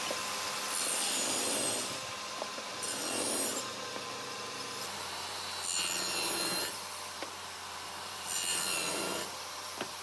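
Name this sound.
hand tool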